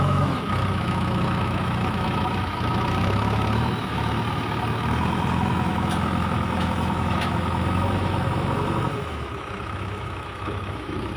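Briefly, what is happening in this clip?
JCB 3DX backhoe loader's four-cylinder diesel engine working under load as the front bucket digs into a soil heap and lifts it, its pitch stepping up and down with the work.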